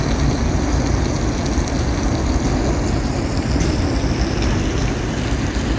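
Steady rushing outdoor ambience of flowing river water and wind, heaviest in the low end, with no clear single event.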